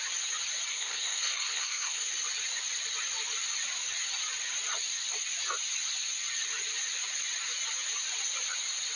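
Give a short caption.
Small waterfall pouring steadily onto rock and a person standing under it: an even hiss of falling, splashing water.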